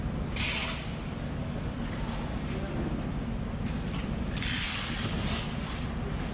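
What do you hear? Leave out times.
Steady low rumble of wind on the microphone and background noise, with a few short scraping hisses of a knife working along a yellowfin tuna loin.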